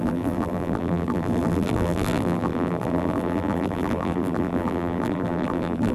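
Inside the cabin of an Alfa Romeo Giulia 2.2 diesel on the move: a steady low engine and road drone, with a faint regular ticking throughout.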